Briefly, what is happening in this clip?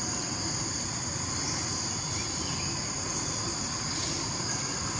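Steady insect chorus in the forest, a constant high buzz, with faint short high chirps repeating through it and a couple of soft clicks.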